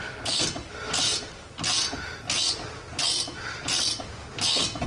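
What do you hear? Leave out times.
Hand ratchet wrench clicking in repeated back-swings on a rear brake's 13 mm caliper bracket bolts as they are loosened.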